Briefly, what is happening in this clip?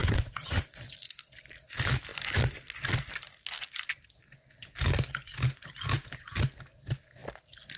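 Semi-melted ice being bitten and chewed with a medium-soft crunch, in bursts of quick crunching chews separated by short pauses.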